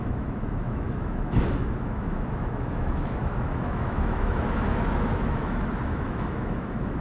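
Steady low rumbling outdoor background noise, with one sharp click a little over a second in and a few faint ticks.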